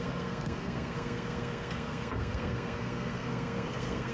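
Steady low household background hum with a faint steady tone, broken by two soft taps, one under a second in and one a little past two seconds.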